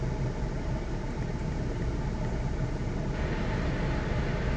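Jeep Wrangler JL's engine idling, heard from inside the cabin: a steady low hum under a wash of air noise, the hiss getting a little brighter about three seconds in.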